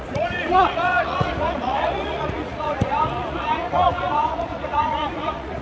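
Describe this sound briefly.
Football players shouting and calling to each other on the pitch.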